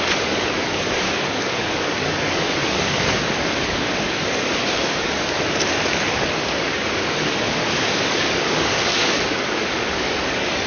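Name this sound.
tent fabric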